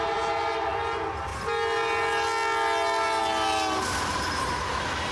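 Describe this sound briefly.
CSX freight locomotive's air horn sounding two long blasts with a brief break between them.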